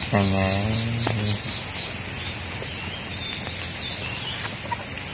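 Steady high-pitched chorus of crickets. About half a second in, a low hummed voice holds one pitch for about a second.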